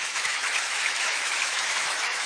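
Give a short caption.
Audience applauding: dense, steady clapping that breaks out all at once and holds.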